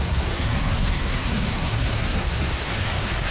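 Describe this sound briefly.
Strong wind blowing through reeds and long grass, with a low buffeting of wind on the microphone; it swells and eases in several gusts.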